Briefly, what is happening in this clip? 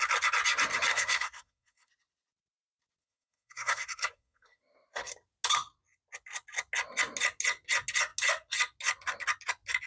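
Metal scraper blade scraping caked grime off a BMW E30 motor-mount heat shield, in runs of quick strokes with a few short pauses.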